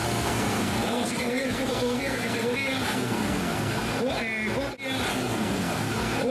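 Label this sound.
truck engine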